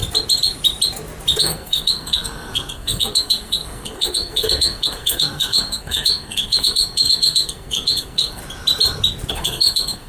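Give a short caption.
Female European goldfinch giving its single 'pit-pit' contact call over and over: runs of short, high, quick chirps in clusters.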